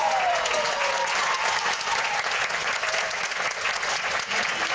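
Audience applauding steadily at the end of a gymnastics floor routine, with a few cheering voices in the first second or so.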